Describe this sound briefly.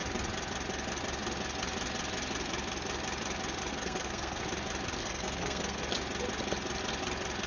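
Ferguson TED20 tractor's four-cylinder TVO engine idling steadily, with an even, rhythmic low firing beat.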